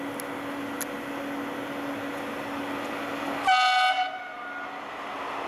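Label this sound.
freight train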